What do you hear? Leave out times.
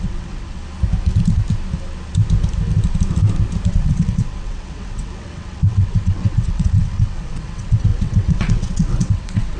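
Typing on a computer keyboard: faint, quick keystrokes in three runs with short pauses between.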